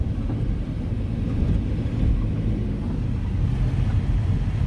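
Steady low rumble of a moving car's engine and tyres on the road.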